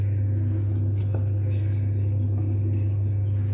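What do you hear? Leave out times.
A steady low hum throughout, over faint clicks and soft knocks as potato wedges and carrot sticks are set into a glass baking dish around raw chicken pieces.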